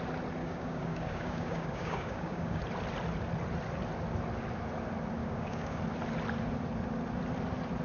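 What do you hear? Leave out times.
Distant ferry approaching across the water, its engines giving a steady low hum, with small waves lapping at the shore now and then.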